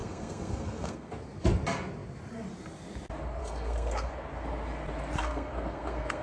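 Milk being poured from a glass and a carton into a stainless steel pot, splashing and filling. Before it, about two seconds in, there are two sharp knocks in quick succession.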